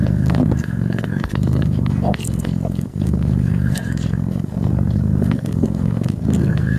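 Mother cat purring loudly while nursing her newborn kittens. The purr comes in stretches of about a second and a half, breaking briefly between breaths, with scattered small clicks over it.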